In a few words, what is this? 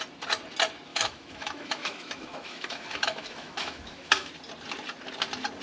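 clicks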